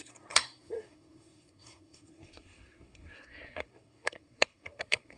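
Fingers handling a phone close to its microphone: a loud click about half a second in, then a run of sharp taps and clicks near the end.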